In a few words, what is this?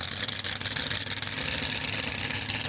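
boat engine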